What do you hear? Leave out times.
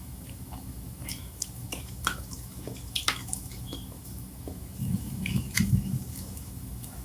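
Close-miked mouth sounds of someone eating soft oat fufu with bitterleaf soup.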